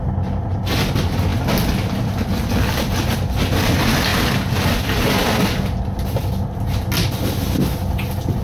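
Plastic bag rustling and crinkling as it is handled, louder around the middle, with a few light knocks.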